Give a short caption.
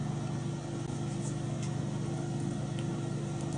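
Steady low hum of room background noise, with a few faint light clicks.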